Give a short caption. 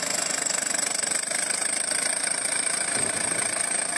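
Crawler bulldozer's diesel engine running steadily under load as the dozer pushes earth with its blade.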